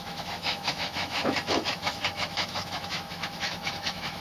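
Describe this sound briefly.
Hydraulic engine hoist being pumped to lift a car body shell, with a long run of rapid clicking and creaking over a steady hum.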